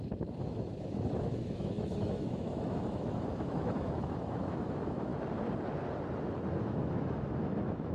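Steady rushing noise of a vehicle on the move, with wind buffeting the microphone.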